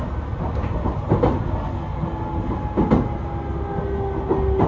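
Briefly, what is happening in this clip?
JR East E721 series electric train heard from inside the carriage, its wheels clicking over rail joints over a steady running rumble.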